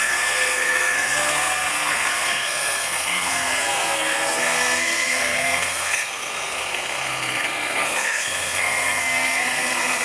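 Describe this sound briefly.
Workzone plunge-cut track saw running along its guide rail, cutting through plywood at full depth, with a motor whine over the cutting noise.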